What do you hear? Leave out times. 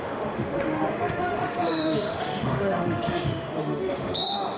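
Live gym sound of a basketball game: a basketball bouncing on the hardwood court and a crowd of spectators talking in the echoing hall.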